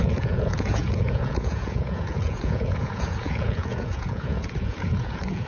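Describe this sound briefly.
Wind buffeting a mountain biker's camera microphone while riding: a steady low rumble.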